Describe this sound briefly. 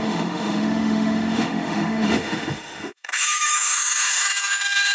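Handheld power tool running.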